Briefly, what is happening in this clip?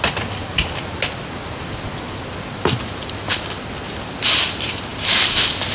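Footsteps and rustling in dry fallen leaves.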